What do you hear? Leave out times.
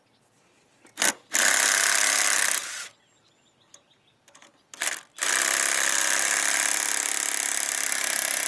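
Impact wrench run in about seven short bursts.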